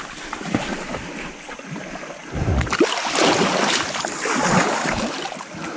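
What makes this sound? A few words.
kayak paddling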